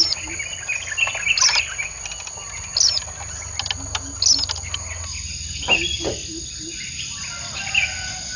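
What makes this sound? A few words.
rooster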